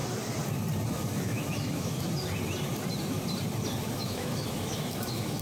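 Steady rush of falling water from a waterfall. From about one and a half seconds in, a bird gives a run of short, quick chirps over it.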